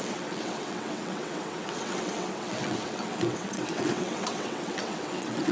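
Internal keyway being slotted on a small Chinese mini lathe: a high-speed-steel cutter in the tool post is stroked through the bore of a pulley held in the chuck, giving a steady scraping with a few soft thuds and light metallic clicks in the second half.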